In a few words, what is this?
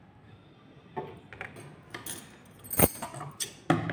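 sewing machine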